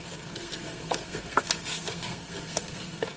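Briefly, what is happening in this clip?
Small irregular clicks and taps of a screwdriver and screws as a cuckoo clock movement is screwed into its case, over a steady low hum.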